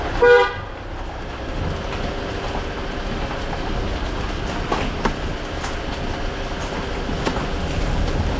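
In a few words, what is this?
car horn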